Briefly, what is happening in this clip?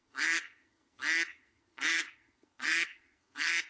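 Mallard duck quacking.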